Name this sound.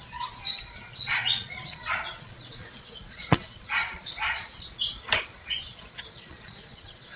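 hair dryer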